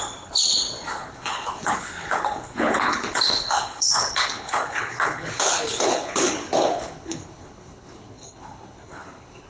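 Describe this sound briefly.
Table tennis rallies: a celluloid-style plastic ball clicking off rubber-covered paddles and bouncing on the table in quick back-and-forth series.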